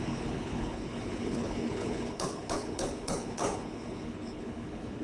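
A keyed drill chuck on a milling machine being tightened with a chuck key to grip a bare drill bit: five sharp metallic clicks in quick succession a little past halfway, over a steady background hum.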